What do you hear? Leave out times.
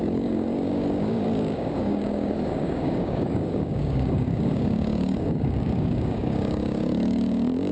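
Honda CRF450X dirt bike's single-cylinder four-stroke engine under way, heard from the rider's helmet, its pitch rising and falling over and over as the throttle is opened and closed.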